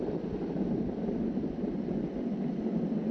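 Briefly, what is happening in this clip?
Meepo Mini 2 electric skateboard's wheels rolling fast on coarse asphalt, a steady rolling noise with wind on the microphone.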